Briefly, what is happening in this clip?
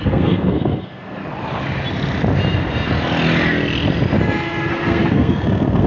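Street traffic heard from a moving vehicle: a steady road rumble with the engines of passing cars, motorcycles and a van.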